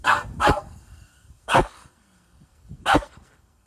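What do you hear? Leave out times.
Dog barking at a bird's nest lying on the lawn, wary of the unfamiliar object.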